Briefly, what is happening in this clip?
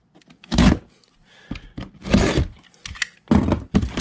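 A taped cardboard box being opened by hand: packing tape slit along the seam and the flaps pulled apart, in a few separate scraping bursts.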